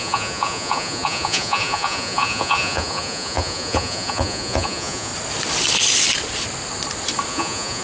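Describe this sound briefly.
Steady high-pitched insect drone, with scattered sharp taps and knocks over it.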